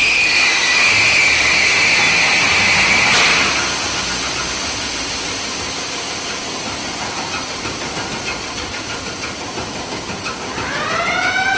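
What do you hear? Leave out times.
Large two-stroke marine diesel engine.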